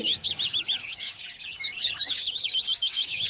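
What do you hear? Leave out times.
A group of budgerigars chattering.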